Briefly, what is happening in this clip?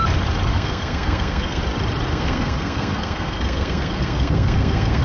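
Steady low rumbling noise.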